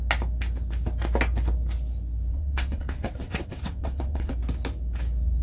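Tarot cards being handled: a run of crisp clicks and slaps as cards are shuffled and laid down, over a low steady hum.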